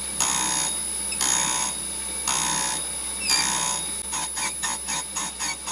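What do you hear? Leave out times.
Surface grinder's wheel grinding a test piece in repeated passes.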